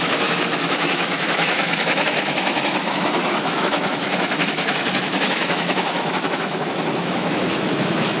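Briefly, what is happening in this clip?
Steam-hauled freight train of loaded open wagons rolling past, a steady clatter of wheels on the track.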